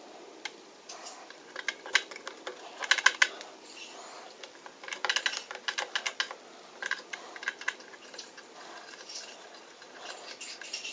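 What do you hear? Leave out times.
Light, irregular clicks and scrapes of small metal parts being handled in the bobbin and feed-dog area of a Singer 401 sewing machine, coming in short clusters.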